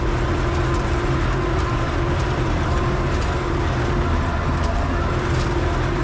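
UTB 650 tractor's four-cylinder diesel running steadily under load, driving a Claas drum mower that is cutting.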